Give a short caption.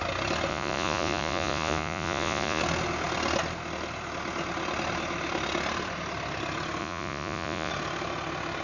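Sonalika 750 tractor's diesel engine running steadily under load as it pulls a tine cultivator through the soil.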